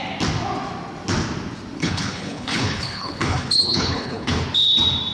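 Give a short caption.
A volleyball thudding on a sports-hall floor several times at uneven intervals, each thud echoing in the hall.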